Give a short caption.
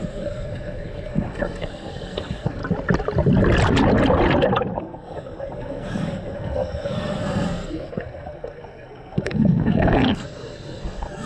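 Scuba diver breathing through a regulator underwater.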